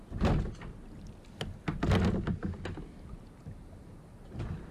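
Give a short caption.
Irregular thumps and knocks on a plastic fishing kayak as fish are stowed through its hull hatch and the hatch lid is handled.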